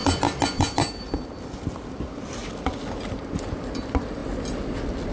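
Kitchen knife tapping chopped garlic and cumin off a plastic cutting board into a pot: about six quick taps in the first second, then two single clinks later on.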